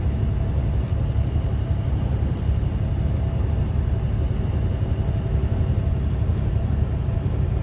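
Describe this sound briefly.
Steady low rumble of a semi-truck's engine and tyres at highway speed, heard from inside the cab.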